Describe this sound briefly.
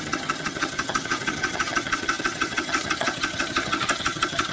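Wilesco D406 toy steam traction engine running on live steam, with a fast, even run of exhaust chuffs. It is working under the load of a belt-driven Baker fan.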